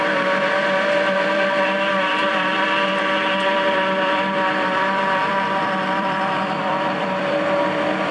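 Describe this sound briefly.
John Deere self-propelled forage harvester chopping grass silage and blowing it into a tractor-drawn trailer running alongside: a steady machine whine of several pitches over engine noise.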